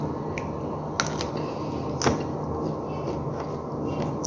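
A few short, sharp crisp snaps and crunches from a broccoli stalk being broken apart and eaten, over a steady low room hum.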